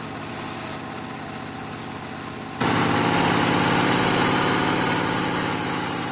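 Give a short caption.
Boat motor running steadily under way.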